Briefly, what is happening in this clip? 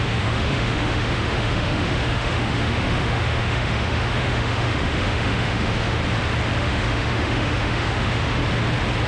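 Light floatplane in level cruise: a steady engine-and-propeller drone under a heavy, even rush of wind over a camera mounted beneath the wing.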